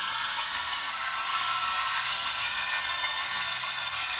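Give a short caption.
Model diesel locomotive running along the layout track.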